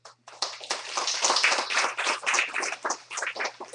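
Small audience applauding: a short round of clapping that starts about half a second in, is fullest through the middle and thins out near the end.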